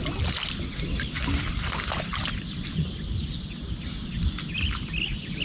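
Insects chirring steadily in a high pitch, with a low rumble and a few scattered light knocks.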